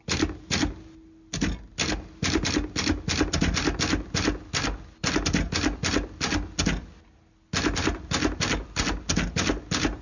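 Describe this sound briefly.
Hermes 2000 manual portable typewriter being typed on: quick runs of key strikes with short pauses between words.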